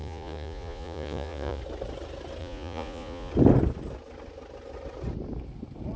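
Low, steady outdoor background rumble with a faint steady hum, and one louder rush lasting about a quarter of a second a little past halfway.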